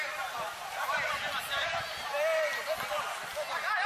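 Spectators' voices talking and calling out beside a football pitch, one voice loudest a little past halfway.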